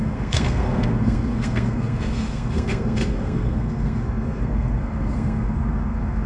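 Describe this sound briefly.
Steady low rumble and hum of road traffic on the bridge overhead.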